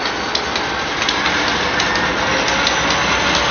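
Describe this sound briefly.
Union Pacific diesel locomotives moving slowly past at close range.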